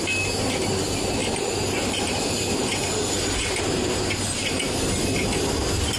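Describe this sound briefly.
Scattered metal clinks and light knocks of nuts, a spanner and threaded tie rods being handled and fitted on a double flange dismantling joint.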